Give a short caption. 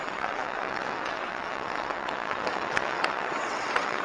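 Indoor ice rink noise during hockey drills: a steady hiss of skate blades on the ice.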